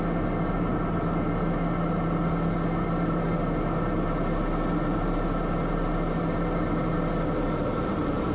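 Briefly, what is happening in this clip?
Piper M600's Pratt & Whitney PT6A turboprop engine and propeller droning steadily, heard inside the cockpit through touchdown and the landing rollout.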